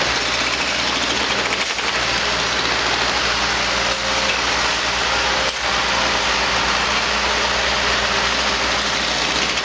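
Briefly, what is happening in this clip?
Engine of a small rail-mounted track maintenance machine running steadily, with a few brief dips in the sound.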